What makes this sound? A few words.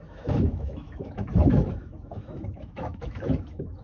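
boat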